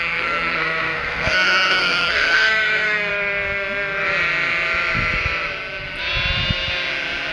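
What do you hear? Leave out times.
A flock of Cotswold ewes and their young lambs bleating continuously, many deep and high calls overlapping. The flock is calling because it expects the farmer to bring food.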